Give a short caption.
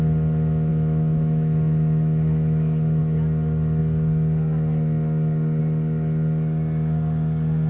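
Small passenger boat's engine running steadily at cruising speed, a constant drone as the boat moves fast through the water.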